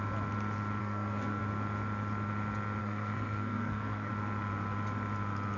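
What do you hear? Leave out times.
Skywalker FPV plane's electric motor and propeller running steadily, heard from the onboard camera.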